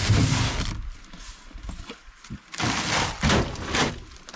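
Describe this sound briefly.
Gear being unloaded from a pickup truck bed: a large cardboard box scraped and slid out over the bed.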